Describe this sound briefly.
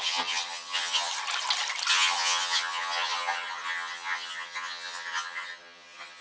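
Water splashing and trickling.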